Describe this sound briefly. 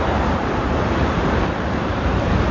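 A tram running past on its rails.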